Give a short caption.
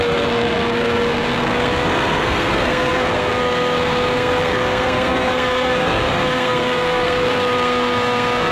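Model airplane's motor and propeller running at a steady pitch, heard loud and distorted from a camera on the plane, over a rush of airflow noise.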